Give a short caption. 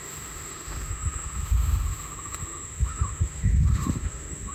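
Evening insects chirring.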